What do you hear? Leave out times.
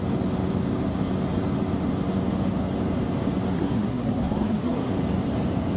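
Cessna light airplane's piston engine and propeller droning steadily in cruise, heard from inside the cabin.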